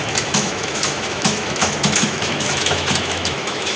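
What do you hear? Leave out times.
Several computer keyboards being typed on at once, a dense, continuous clatter of key clicks.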